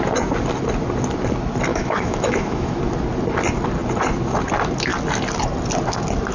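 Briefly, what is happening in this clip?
A person chewing and biting mozzarella cheese–filled rice cakes, with frequent short, irregular mouth clicks.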